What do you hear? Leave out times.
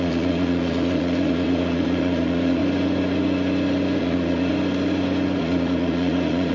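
Case IH Quadtrac tractor's diesel engine running steadily under heavy load as it pulls a tile plow through the field.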